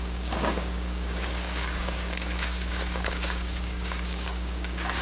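Fingers squeezing and pressing crushed gym chalk powder, giving soft, irregular crunching. It is louder about half a second in and again near the end, with a steady low hum underneath.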